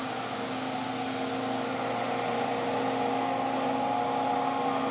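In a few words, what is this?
fire engine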